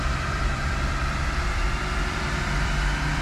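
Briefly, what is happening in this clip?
Lexus SC300's naturally aspirated 2JZ-GE 3.0-litre straight-six under load on a chassis dyno, heard from inside the cabin. Its pitch rises slowly and steadily as the revs climb from about 1,000 to over 3,000 rpm. It is running with the air filter removed and the airbox lid closed.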